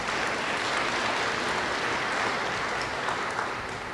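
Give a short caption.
Audience applauding.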